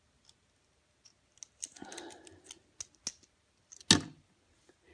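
Small clicks and taps of plastic toy-car parts being handled, with one sharp, louder click about four seconds in as a hand reaches for the car.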